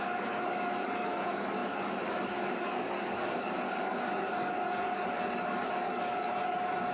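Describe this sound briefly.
Motor-driven coffee cherry pulping machine running steadily, a constant mechanical hum with a steady whine, as freshly harvested cherries are fed through to strip the pulp from the beans.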